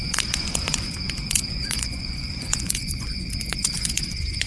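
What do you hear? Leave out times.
Wood-and-sawdust fire crackling, with frequent sharp irregular pops and snaps over a low rumble of the burning, while crickets trill steadily in the background.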